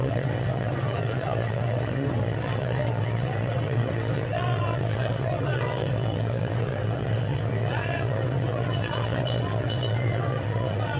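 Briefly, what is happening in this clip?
A large crowd talking and calling out all at once, over a steady low engine hum.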